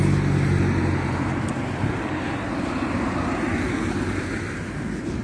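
A motor vehicle passing: a low engine hum that fades out about one and a half seconds in, under a broad rushing noise that slowly dies away.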